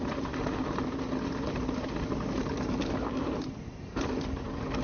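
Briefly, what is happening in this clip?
Mountain bike rolling fast down a dirt jump trail: tyre and wind noise with a steady buzz from the rear freehub ratchet while coasting. The buzz breaks off briefly a few times.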